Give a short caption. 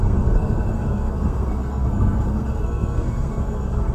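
Car driving at about 70 km/h, heard from inside the cabin: steady low engine and tyre rumble.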